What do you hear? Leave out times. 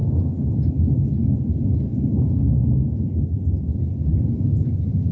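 Distant thunder.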